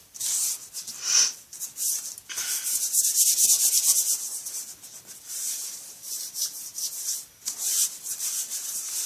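Hands rubbing and smoothing a sheet of paper pressed onto paint-covered plastic wrap: a series of irregular dry swishing strokes of skin on paper, heaviest about two and a half to four and a half seconds in.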